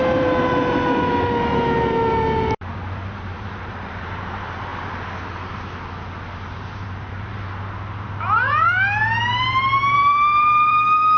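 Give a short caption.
Fire truck siren with a mechanical-style wind-up: it climbs quickly to a high wail.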